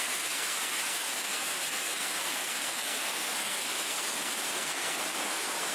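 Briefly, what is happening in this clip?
Waterfall pouring over a rock ledge: a steady, dense rush of falling water.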